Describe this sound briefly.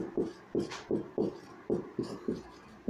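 Marker pen writing on a whiteboard: a quick, uneven run of about fifteen short strokes, one for each line of the letters.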